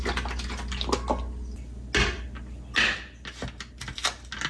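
Scattered light clicks and taps, with two sharper knocks about two and three seconds in.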